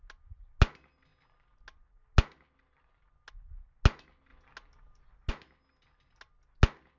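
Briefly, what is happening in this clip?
Semi-automatic AR-platform .22 LR pistol fired in slow, single aimed shots.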